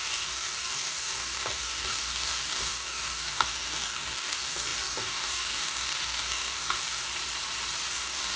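Broccoli sizzling steadily in a frying pan as its moisture cooks off, stir-fried with chopsticks. A few sharp clicks come as the chopsticks knock the pan.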